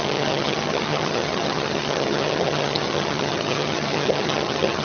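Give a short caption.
A stream of running water rushing steadily, an even noise that does not let up, with a couple of brief ticks late on.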